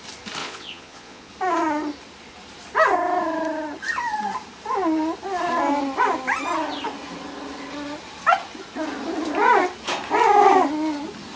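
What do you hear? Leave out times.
Young puppies whimpering and yipping: many short high calls that slide in pitch, one after another, sometimes overlapping.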